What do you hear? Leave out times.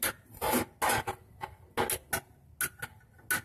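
Long-reach utility lighter clicked again and again at the burner of a portable propane grill, trying to light it.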